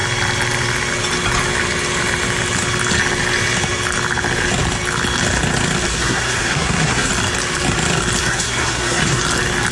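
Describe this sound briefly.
Electric stand mixer running steadily at one speed, its twin beaters whipping creamed butter, sugar and eggs into cake batter in a stainless steel bowl; a steady motor hum with one constant tone.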